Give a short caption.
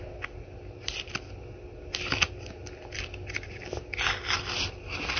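Clear plastic binder sheet crinkling and rustling as trading cards are slid into its pockets.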